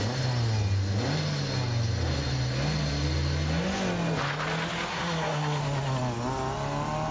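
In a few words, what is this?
rally car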